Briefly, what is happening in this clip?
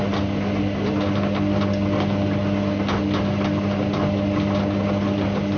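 Kogan front-loading washing machine on a quick wash, its drum motor running with a steady hum while the wet load tumbles, with many quick clicks and knocks.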